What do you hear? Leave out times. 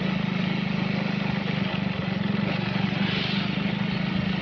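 Motorcycle engine running steadily while riding, with a constant hum and wind and road noise.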